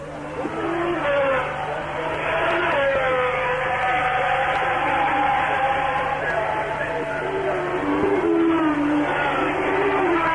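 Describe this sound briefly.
Formula One race cars passing one after another through a corner, several engine notes overlapping. Each note rises and falls as the cars brake, change gear and accelerate away.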